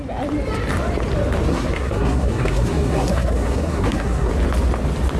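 Footsteps on stone paving, about two a second, over a low steady outdoor rumble.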